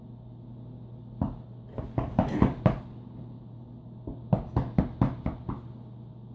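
A thin wooden stick flicked and tapped against bed covers, with the fabric rustling, in two flurries of quick taps: one about a second in, the other about four seconds in.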